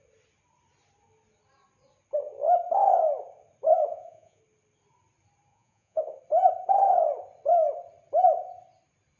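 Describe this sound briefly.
Spotted dove cooing.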